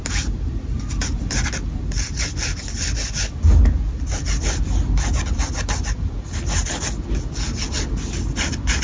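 Pentel GraphGear 500 mechanical pencil with 0.5 mm lead scratching on sketchbook paper in short, light strokes while rough guide lines are laid down. A low thump about three and a half seconds in is the loudest sound.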